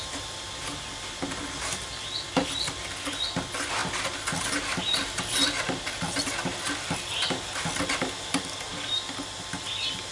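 Water splashing and sloshing irregularly in a plastic jug as a rusty knife blade is swished back and forth in it.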